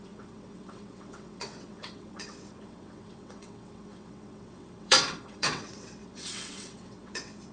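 A utensil clinking and knocking against a stainless-steel pan during plating: a few light clicks, then two sharper knocks about five and five and a half seconds in and a short scrape. A steady low hum runs underneath.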